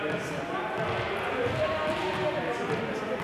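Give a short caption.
Several people chatting at once in a large, echoing sports hall, with scattered knocks on the hard floor.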